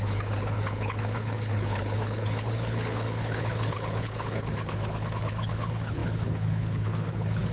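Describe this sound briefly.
Bulldozer's diesel engine running steadily and loud, its pitch shifting slightly a few times, with light metallic clicking over it.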